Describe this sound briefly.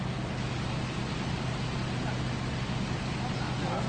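Steady low hum of an idling vehicle engine, with faint, indistinct conversation from a group of people standing close by.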